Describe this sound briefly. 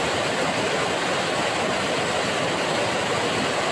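Waterfall pouring onto rock and into its plunge pool: a steady, even rush of falling water.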